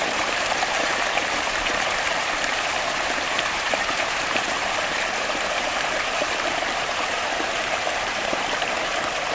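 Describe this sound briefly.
A small trickle of rain run-off splashing down a steep, leaf-strewn bank over stones, a steady close trickling rush.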